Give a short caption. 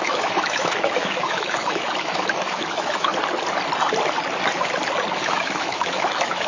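Steady rushing sound of a flowing stream, a water-sound bed.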